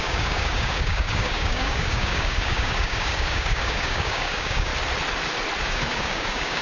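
Steady rush of running stream water, an even hiss with a low rumble beneath it.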